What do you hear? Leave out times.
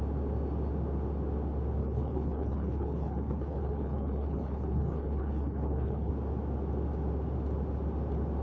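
Steady cabin noise of a CRJ700 regional jet in flight: the drone of its engines and the rush of airflow, heaviest in the low end.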